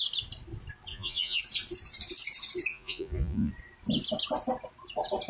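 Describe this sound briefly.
Young chickens peeping.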